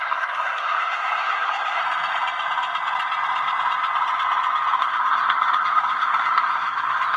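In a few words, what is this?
model train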